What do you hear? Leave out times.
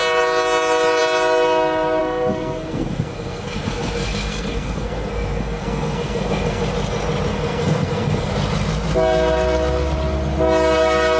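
Union Pacific EMD GP38 diesel locomotives sounding a many-note air horn chord.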